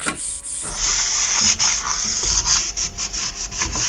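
Paper towel rubbed back and forth over the rusty steel blade of a hand saw: a dry scrubbing rasp of quick, uneven strokes that starts about a second in.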